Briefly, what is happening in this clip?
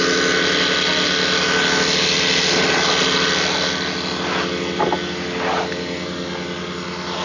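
A motor-driven machine runs steadily, a hum of several fixed tones.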